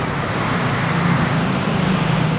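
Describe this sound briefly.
Steady street traffic noise: passing vehicles' engines and tyres.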